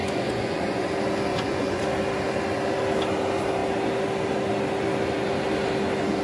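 A steady machine hum with one constant mid-pitched tone that does not change.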